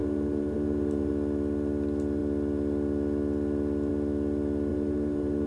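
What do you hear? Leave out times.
A steady hum of several low held tones, never changing in pitch or loudness.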